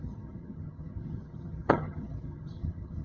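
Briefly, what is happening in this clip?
Kitchen work over a steady low background hum.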